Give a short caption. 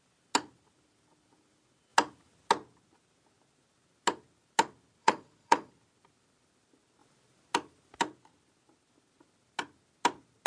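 Hammer striking a chisel to cut a notch in a wooden board.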